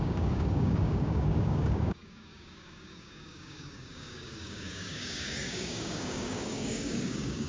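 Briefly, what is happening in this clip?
Loud, steady low rumble of an airliner's jet engines heard inside the cabin on the ground.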